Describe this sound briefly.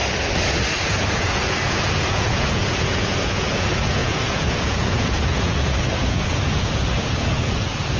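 A steady, loud rushing hiss with no distinct tones or beats.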